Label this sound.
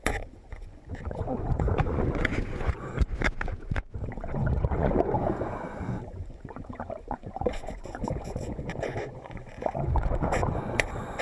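water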